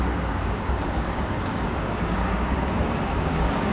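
Steady background noise, a hiss with a low rumble under it, holding level throughout, with a few faint ticks.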